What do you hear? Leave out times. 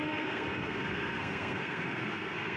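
Freight train wagons rolling past close by: a steady rumble and rattle of wheels on the rails.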